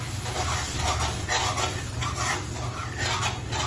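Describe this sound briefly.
Liquid poured into hot oil and fried onions in a kadhai sizzles, while a steel ladle scrapes and stirs against the pan in repeated strokes. A steady low hum runs underneath.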